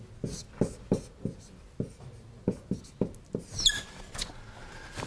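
Whiteboard marker squeaking against the board in short, quick strokes as equations are written, about three strokes a second, with one brief high squeak near the middle; the strokes thin out in the last couple of seconds.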